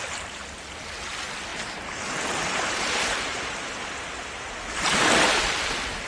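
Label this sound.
ocean waves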